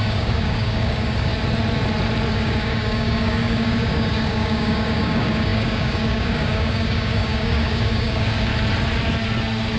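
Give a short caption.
3DR Solo quadcopter's electric motors and propellers running in flight, picked up by the GoPro mounted on the drone: a steady buzzing hum with small shifts in pitch.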